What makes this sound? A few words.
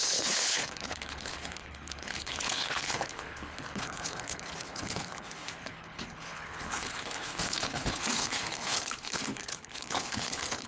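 balloon inflator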